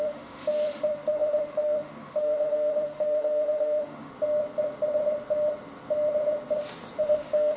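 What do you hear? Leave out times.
Morse code sidetone from a ham transceiver: a steady tone of about 600 Hz keyed in dots and dashes.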